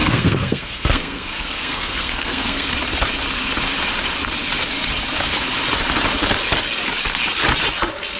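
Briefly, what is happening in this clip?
Canyon Strive enduro mountain bike rolling fast down a dirt forest trail: steady noise of the tyres on dirt with occasional sharp knocks.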